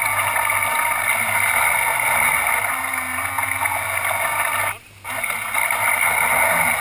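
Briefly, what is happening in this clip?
Motor and propellers of a radio-controlled model ship running steadily under way, with water rushing along the hull, picked up by the camera riding on its deck.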